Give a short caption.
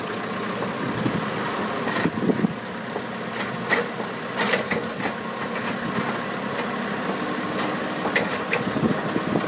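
Truck engine running steadily at low speed.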